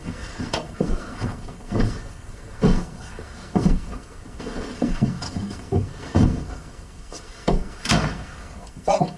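Heavy footsteps and knocks, about one a second, as someone climbs a narrow stone stairwell; no bell is heard.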